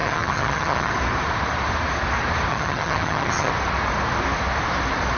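Steady wash of distant road traffic: continuous tyre and engine noise with a low rumble underneath, unchanging throughout.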